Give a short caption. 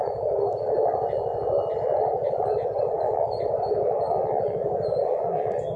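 A continuous droning noise that villagers cannot explain and say comes from the ground, steady throughout with faint high chirps above it.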